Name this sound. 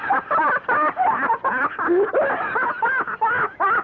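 laughter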